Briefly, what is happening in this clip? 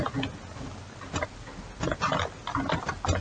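Computer keyboard being typed on.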